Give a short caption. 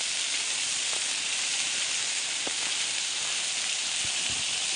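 Adana kebab patties sizzling steadily as they fry in a pan over a campfire, with a few sharp clicks of a metal utensil against the pan as they are turned.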